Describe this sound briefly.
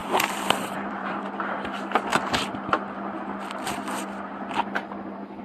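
German shepherd puppies nursing from their mother.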